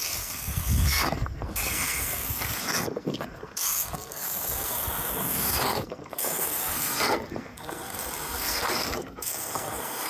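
Young elephant sucking milk from a bottle's rubber teat held in its trunk: a noisy, slightly squeaky slurping in about seven bouts of one to two seconds, each broken off by a short pause.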